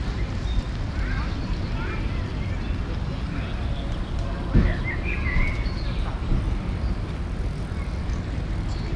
Ascolto il tuo cuore, città. I listen to your heart, city. Chapter LXXXVI - Reading on Sunday at Valentino Park in the time of COVID19 soundscape
"Reading on Sunday at Valentino Park in the time of COVID19" soundscape
Chapter LXXXVI of Ascolto il tuo cuore, città. I listen to your heart, city
Sunday May 24th 2020. San Salvario district Turin, staying at Valentino park to read a book, seventy five days after (but day twenty-one of of Phase II and day ight of Phase IIB abd day two of Phase IIC) of emergency disposition due to the epidemic of COVID19.
Start at 1:18 p.m. end at 1:52 p.m. duration of recording 34’’53”
Coordinates: lat. 45.0571, lon. 7.6887